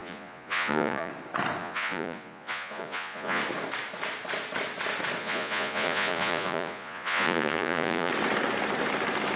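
Rapid gunfire in bursts, several shots a second, from automatic weapons, with a longer unbroken stretch of firing about seven and a half seconds in.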